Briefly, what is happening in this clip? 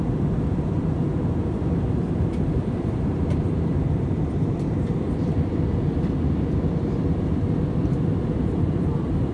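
Steady, deep drone of a jet airliner in flight, engines and rushing air heard from inside the passenger cabin.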